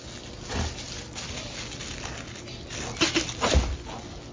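A Goldendoodle chewing and mouthing a Blockbuster VHS-case chew toy, with scattered crinkly, rustling noises from the toy. A burst of louder chewing noise comes about two and a half seconds in and ends in a dull thump.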